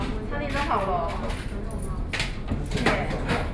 Guangming Rd., Beitou Dist. - In the restaurant
in the Yoshinoya, Ordering counter, Dialogue between high school students, Binaural recordings, Sony PCM D50 + Soundman OKM II
Taipei City, Taiwan, 3 November 2013